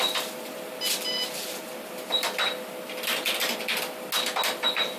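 Keys and buttons on an ultrasound machine's console clicking in irregular runs as a label is typed onto the scan, thickest in the second half. A steady electrical hum runs underneath, and a brief soft tone sounds about a second in.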